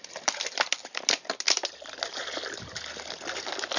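Water glugging out of an upturned plastic mineral-water bottle into a collapsible bucket, with the thin bottle crinkling and crackling as it empties.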